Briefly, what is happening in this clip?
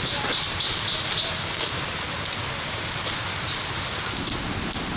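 Steady high-pitched insect chirring, with a rapid pulsed trill from another insect coming in a few times. Under it is the soft crackle and rustle of a small kindling fire being started.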